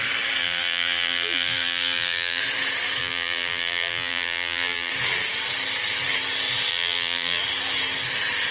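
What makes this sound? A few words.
hammer drill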